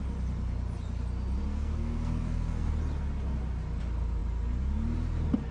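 Ford Bronco engine running at crawling speed off-road, its revs gently rising and falling. A single sharp thump comes near the end.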